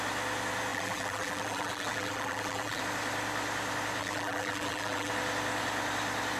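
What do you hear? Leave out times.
Diesel engine of a turntable-ladder fire truck running at a steady speed with a constant hum, powering the ladder's hydraulics as the ladder moves.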